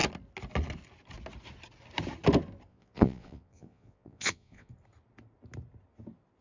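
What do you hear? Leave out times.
Camp-setup handling noise: a run of knocks and thunks.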